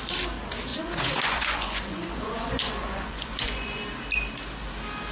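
Handheld thermal inkjet coding printer being set on paper and moved across it to print: a few knocks and light clicks of its plastic body against the paper and desk. Two short high beeps come near the end.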